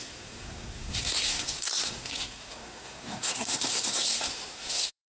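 Dry fallen branches and twigs rustling and crackling as they are handled and broken, with a sharp snap about two seconds in. The sound cuts off suddenly near the end.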